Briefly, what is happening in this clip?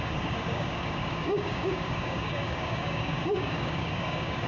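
Steady low engine rumble, such as that of the fire truck standing alongside idling. Three short low hoots stand out over it.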